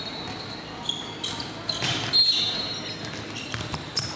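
Basketball bouncing on a hardwood gym floor amid players running, with a few short sneaker squeaks, all echoing in a large hall.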